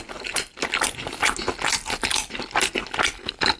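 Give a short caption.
Close-miked eating: wet chewing and biting on roasted Orleans-style chicken wings.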